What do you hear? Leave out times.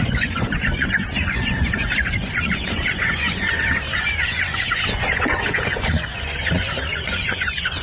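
A flock of young gamefowl chicks calling continuously, many short high peeps overlapping, with clucks mixed in.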